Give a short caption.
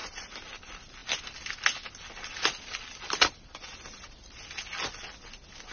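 Plastic packaging of Charm Slim Protect sanitary pads crinkling and tearing as it is opened and handled.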